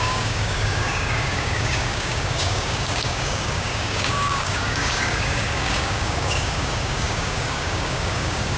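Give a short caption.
Outdoor ambience.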